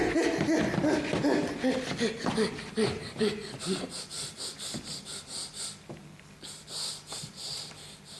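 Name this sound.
laughter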